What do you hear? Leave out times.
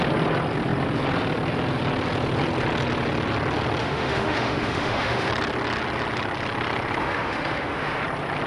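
Formation of T-28 Trojan propeller trainers droning overhead on their radial engines, the engine note sliding lower as the planes break apart and pull away.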